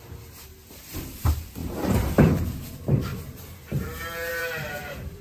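One long moo from cattle about three and a half seconds in, rising and then falling in pitch. It follows a few shorter, louder sounds earlier on.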